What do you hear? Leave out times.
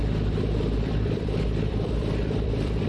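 A ferry's engines droning steadily under a rush of wind and water noise.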